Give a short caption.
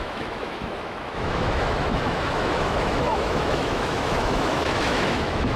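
Rushing, choppy river water around an open canoe, with wind buffeting the microphone.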